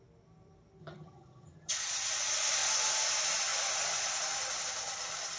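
Besan (gram-flour) paste poured into hot mustard oil in an iron kadhai, sizzling loudly. The hiss starts suddenly about one and a half seconds in and slowly dies down.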